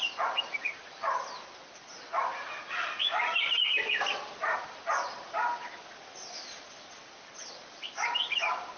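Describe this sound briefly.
Red-whiskered bulbuls singing.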